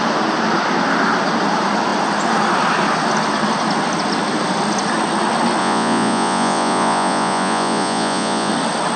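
Steady, even outdoor background noise, a low hiss with no distinct events, and a few faint high ticks about two and a half to four and a half seconds in.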